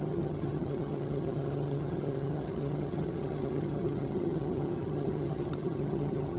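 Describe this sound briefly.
Steady drone of an engine or machine running at a constant speed.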